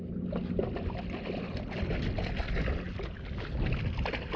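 A hooked small yellowtail thrashing and splashing at the surface beside the hull, a rushing, churning water sound. Under it, the fishing boat's engine idles with a steady hum.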